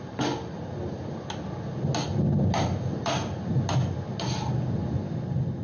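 Steel perforated spoon (jhara) knocking and scraping against a metal kadhai while stirring solid ghee to melt it. There are about seven sharp clinks, roughly one every half second to second, with a low scraping rumble between them.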